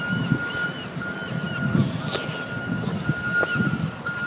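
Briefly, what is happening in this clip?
Outdoor ambience: a thin steady high tone that keeps breaking off and coming back, a few short rising-and-falling chirps above it, and irregular low rumbling.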